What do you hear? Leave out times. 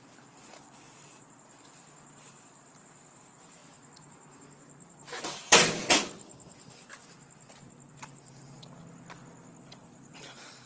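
Old computer hardware being smashed.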